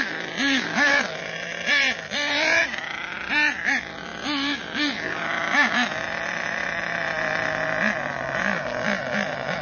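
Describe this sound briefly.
Thunder Tiger EB4 S3 buggy's .28 nitro engine running on 16% nitro fuel.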